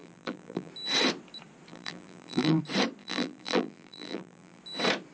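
DeWalt 20V cordless drill running in several short bursts with a brief high whine, backing out a hard-to-reach quarter-inch screw through a long extension. Clicks and knocks of the bit and extension come in between the bursts.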